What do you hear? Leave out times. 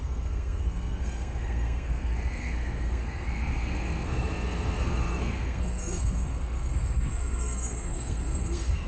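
Peterbilt 520 garbage truck with a Bridgeport Ranger automated side-loader, its engine running steadily while the arm works.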